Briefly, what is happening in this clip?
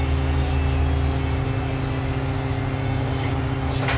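Steady low electrical or machine hum with background hiss.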